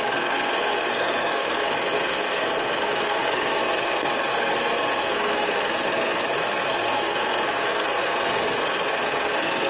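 Steady mechanical whir and hum over hiss, unchanging throughout, with a single sharp click about four seconds in.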